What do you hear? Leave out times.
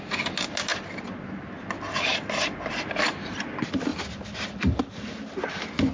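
Hands fitting diesel-heater parts: scraping and rubbing against wood panelling and flexible plastic ducting, with many scattered clicks and knocks.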